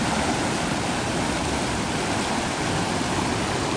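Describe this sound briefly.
River water rushing over rocks in whitewater rapids.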